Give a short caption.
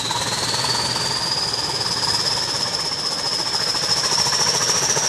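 English Electric Class 20 diesel locomotive 20087 pulling away from a station, heard from the train behind it.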